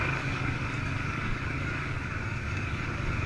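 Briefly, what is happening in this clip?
Quad bike (ATV) engine running steadily while riding at an even pace, with a few short sharp knocks.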